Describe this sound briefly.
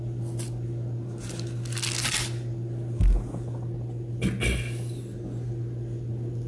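Thin Bible pages rustling and crinkling in a few short bursts as the book is handled.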